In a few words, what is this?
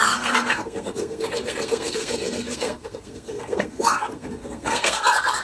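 scrubbing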